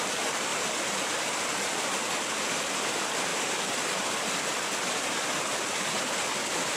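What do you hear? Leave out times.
Mountain river water spilling over a low stepped weir and rock ledges in small cascades, a steady, even rush of falling water.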